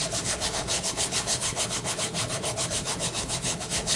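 Fingertips rubbing quickly back and forth over microfine glitter stuck on double-sided adhesive tape on a card panel, in a fast, even scrubbing rhythm. This is the glitter being burnished into the tape by hand.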